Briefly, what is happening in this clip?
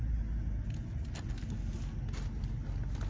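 Steady low rumble and hiss of an airliner cabin's background noise.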